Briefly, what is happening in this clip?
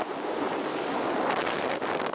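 Wind rushing over the microphone of a camera on a moving scooter, a loud steady rush that dips briefly a few times, with the scooter's engine low beneath it.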